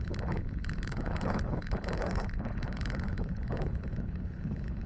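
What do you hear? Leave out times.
Wind buffeting the microphone of a bike-mounted camera as the bicycle rolls along asphalt, with a steady low rumble and many scattered knocks and rattles over bumps and cracks in the road.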